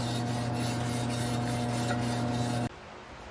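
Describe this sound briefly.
A tyre changer's turntable motor runs with a steady hum, spinning an aluminium wheel while a wire brush is held against the rim's bead seat and scrubs it clean with a steady rasping scrape.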